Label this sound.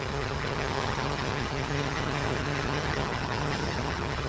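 diesel locomotive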